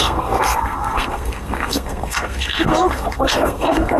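Three-day-old boxer puppies squeaking and shuffling as they nurse in a pile against their mother, with scattered short clicks and rustles.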